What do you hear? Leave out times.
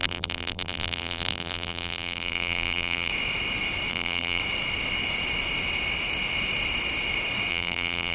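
A steady night chorus of crickets and other insects, a continuous high-pitched trill in several layers.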